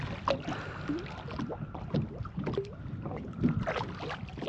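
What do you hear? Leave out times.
Water splashing and lapping against a small fishing boat, with irregular knocks and clatter of handling on board.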